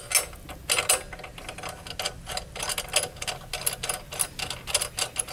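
Metal bracket and bolt clicking and tapping against a motorcycle's leg-guard tube as they are set in place by hand. A few sharp clicks come in the first second or so, then a run of lighter, irregular ticks.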